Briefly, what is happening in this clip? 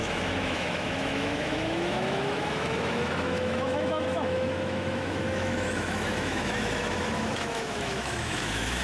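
SUV engine revving hard under load while being driven through deep mud.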